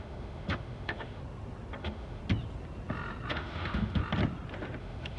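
Thule rooftop cargo box being unlatched and its lid opened: scattered clicks and plastic knocks, with the loudest sharp click about three-quarters of the way through.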